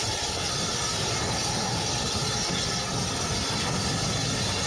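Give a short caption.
Steam train hauled by the GWR 0-6-0 locomotive 3205 running slowly into a station: steam hissing, with wheels clicking over rail joints and points.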